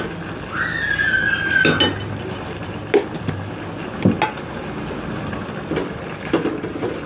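A spoon knocking and scraping in an aluminium pot as cassava porridge is stirred, with several sharp clinks. The loudest come about three and four seconds in.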